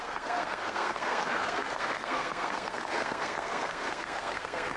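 A crowd applauding: many hands clapping densely and evenly throughout.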